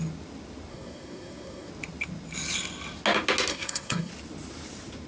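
Steel tweezers scraping and clicking against the rusty parts of an old ratcheting screwdriver's mechanism: a couple of small ticks, a short scrape, then a sharp metal click and a quick cluster of lighter clicks.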